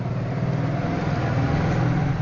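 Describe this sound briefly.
Trigger spray bottle being pumped by hand.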